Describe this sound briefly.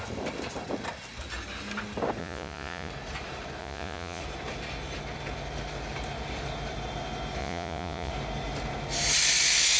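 Canadian Pacific freight train rolling past: diesel locomotives running with a steady low rumble over the sound of the cars on the rails.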